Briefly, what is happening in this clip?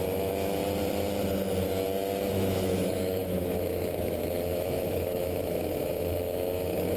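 Two-stroke racing kart engine at high revs, heard onboard the kart.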